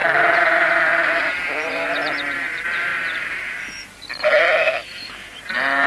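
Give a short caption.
Sheep bleating over and over.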